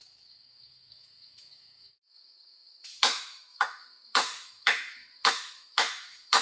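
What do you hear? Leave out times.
A steady high insect buzz.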